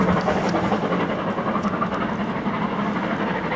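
Bulleid light pacific steam locomotive 34059 working its train away, a steady mix of exhaust and running noise that slowly fades.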